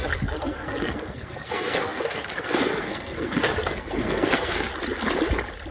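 Water sloshing and splashing in an uneven rhythm as someone wades step by step through shallow lake water.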